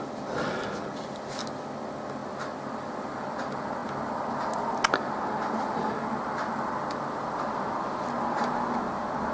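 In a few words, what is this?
tweezers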